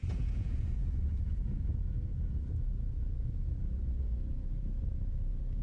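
Loud, steady deep bass rumble that cuts in suddenly about a third of half a second in: the opening of the radio show's intro.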